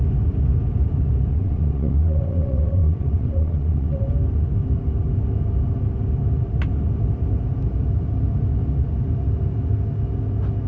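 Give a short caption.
Takeoff heard from inside the cabin of a Bombardier CRJ-700.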